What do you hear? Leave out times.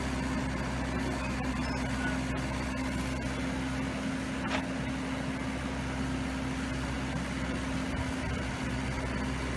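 Engine of a land-leveling earth-moving machine running steadily, a low hum with a few faint clicks.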